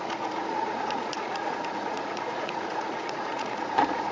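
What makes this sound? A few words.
outboard motor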